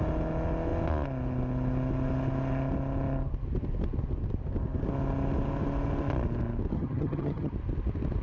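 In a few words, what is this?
car exhaust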